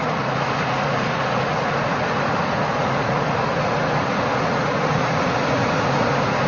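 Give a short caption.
John Deere 9780i CTS combine harvester running steadily while cutting wheat: a constant engine drone under broad machinery noise, growing slowly louder as the combine comes closer.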